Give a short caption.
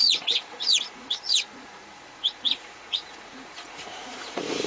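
Chicken chick peeping as it hatches from the egg.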